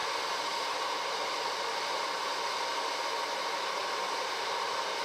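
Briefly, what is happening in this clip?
Vintage Wear-Ever Popcorn Pumper electric hot-air popcorn popper running, its blower fan pushing air in a steady whoosh with a constant hum in it.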